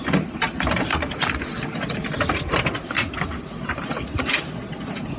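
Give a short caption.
Inkjet all-in-one printer at work, faint irregular clicks and rattles, with sheets of paper being handled at its output tray.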